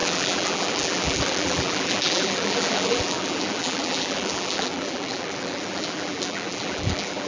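Steady rain: an even hiss with scattered small ticks of drops. A few soft low knocks come from the brass dough press being handled.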